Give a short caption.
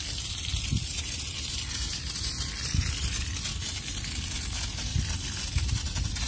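IK Foam Sprayer 1.5 pump-up foamer spraying foam onto a car wheel.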